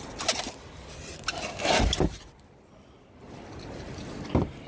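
Handling noises in a car trunk: a few short knocks and clunks as the trunk floor board is moved over the spare tire and tool tray, the loudest cluster a little after one and a half seconds in.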